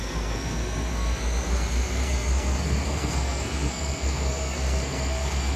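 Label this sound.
freight train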